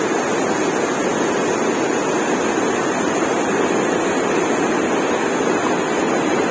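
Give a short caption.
Muddy river water pouring over low concrete weirs and churning in a walled channel, a steady, unbroken rushing.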